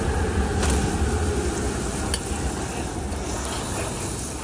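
Liquid bubbling and sizzling in a steel wok over a running gas burner, with a low steady rumble under it. A sharp clink of a metal ladle about two seconds in.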